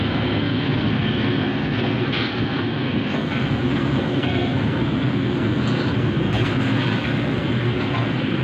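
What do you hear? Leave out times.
Steady, loud roar of a commercial kitchen, a fan-like rumble that does not let up, with a few faint clinks of utensils.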